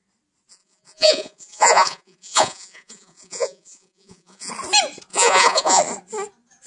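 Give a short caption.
Four-month-old baby boy laughing in short bursts of giggly, squealing laughter with pauses between.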